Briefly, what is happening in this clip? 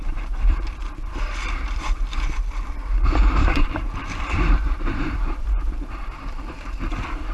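Plastic tarp rustling and crinkling as it is pulled and folded by hand, with irregular scrapes and sharp handling knocks over a steady low rumble.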